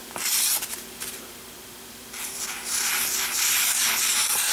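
Felt-tip marker drawing looping spiral strokes on a sheet of paper: a short scratch under a second in, a quiet pause, then a longer run of scratchy strokes from about halfway on.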